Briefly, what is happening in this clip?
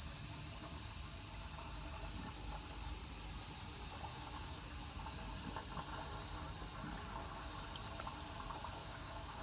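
Cicadas droning steadily as a high-pitched hiss.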